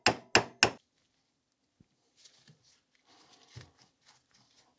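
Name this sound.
hammer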